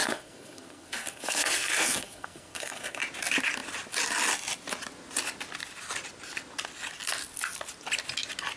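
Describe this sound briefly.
Hot Wheels blister-card packaging being torn open by hand: irregular bursts of tearing and crinkling card and plastic.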